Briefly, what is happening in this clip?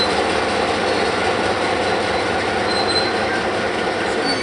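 Atlantic Coast Line 501, a streamlined EMC diesel locomotive, creeping into a roundhouse stall with its engine running, over a steady rumble and grind. Thin, high brake squeals come and go on top.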